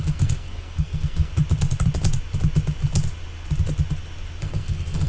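Typing on a computer keyboard: quick, uneven runs of keystroke clicks with short pauses between words.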